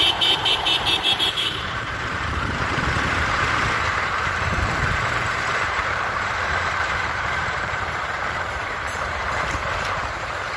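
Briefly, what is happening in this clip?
Steady engine and road noise from a vehicle on the move.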